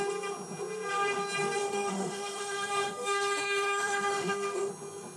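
CNC router spindle whining at a steady pitch as its V-bit cuts into wood, over the noise of the cut. A lower whine slides up and down in pitch as the axis motors move the head. The sound drops for a moment about four and a half seconds in, then picks up again.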